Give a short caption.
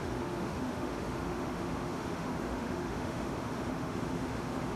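1998 L&M PS 150-7-404 HC paper roll cut-off saw running with no roll in it: a steady mechanical hum that does not change as the saw arm swings down.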